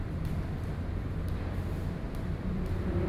Jinshan South Road, Taipei City - Under the viaduct